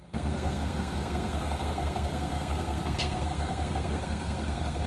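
Boat watermaker's rebuilt high-pressure pump running: a steady mechanical hum with a low, even throb.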